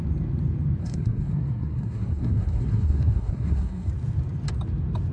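Car running along city streets, heard from inside the cabin: a steady low rumble of engine and road noise. A few light clicks come near the end.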